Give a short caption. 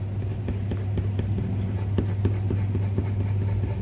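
Faber-Castell Polychromos Cold Grey II colour pencil scratching lightly across textured hot-press watercolour paper in quick, short, repeated strokes as the grey tone is blended in. A steady low hum runs underneath.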